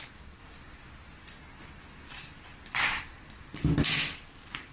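Plastic cling wrap being peeled off bread loaf pans, crinkling in two short bursts, the first about three seconds in and the second, a little louder, a second later.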